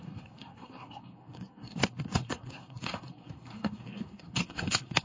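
Hard plastic clicking and tapping as a white plastic folding stand is handled and its parts are moved: irregular sharp clicks, a second or so apart at first and closer together near the end.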